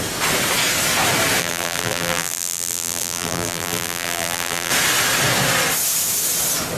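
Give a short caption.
Automatic bag-packing line running: a steady mechanical din.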